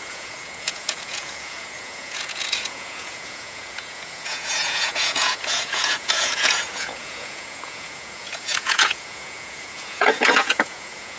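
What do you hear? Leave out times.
Knife cutting and hands handling a crisp-skinned roast chicken on its bamboo spit.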